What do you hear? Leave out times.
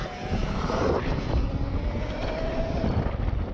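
Apollo RFN electric dirt bike pulling away and riding, its quiet motor whine half-buried under wind buffeting the microphone.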